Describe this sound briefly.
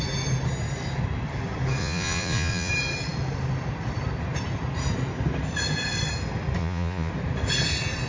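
Herzog ballast cars rolling past on the rails: a steady low rumble of steel wheels.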